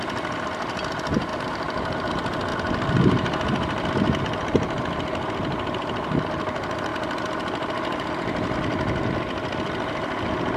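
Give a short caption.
Two-wheel walking tractor's single-cylinder diesel engine running steadily as its cage wheels churn through flooded paddy mud.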